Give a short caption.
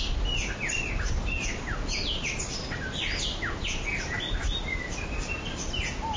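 Several birds calling at once: many quick high chirps and down-slurred notes.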